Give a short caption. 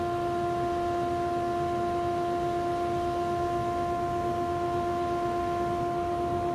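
Rockwell/Delta 24-inch planer, Model 22-503, running with a steady hum.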